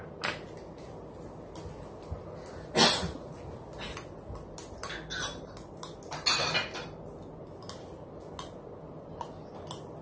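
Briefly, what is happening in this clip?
Teeth being flossed with dental floss: irregular small clicks and snaps of floss and lips at the mouth.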